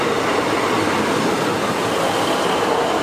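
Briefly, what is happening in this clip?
Class 150 Sprinter diesel multiple unit running into the station close past the platform edge.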